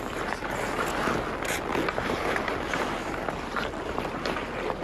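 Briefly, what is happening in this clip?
Ice hockey skates scraping and carving on ice, with sticks clacking on the puck and ice in a scatter of sharp knocks.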